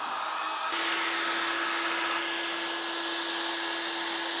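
Electric heat gun blowing steadily: a fan hiss with a steady motor hum, growing stronger about a second in. It is heating a Husqvarna 576 XP chainsaw crankcase half to loosen the crankshaft main bearing for removal.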